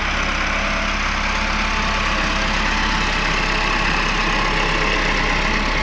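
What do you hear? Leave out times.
Farm tractor's engine running steadily as the tractor drives over loose soil, growing louder as it draws near.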